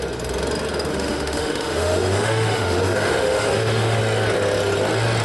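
Handheld leaf blower running, blowing debris off a stable floor; it grows louder about one and a half seconds in and winds down near the end.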